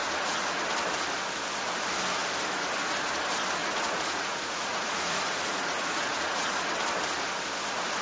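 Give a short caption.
Steady rain falling.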